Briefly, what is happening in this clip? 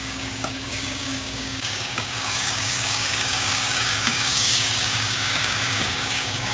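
Chicken thigh pieces and sliced onion sizzling in hot oil in a pot while being stirred with a spatula, sautéed until partly browned.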